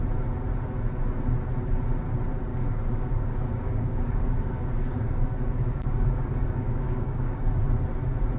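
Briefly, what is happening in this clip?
Steady road and tyre noise with engine rumble inside a car cruising at about 60 mph on a highway.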